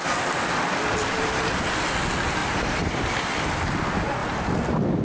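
A pack of racing bicycles rushing past close by, a steady hiss of many tyres on tarmac. Near the end wind buffets the microphone in low gusts.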